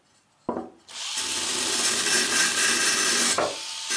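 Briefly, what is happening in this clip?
Cordless drill spinning a sanding star abrasive wheel against metal. The motor runs loud and steady and stops briefly several times before starting again.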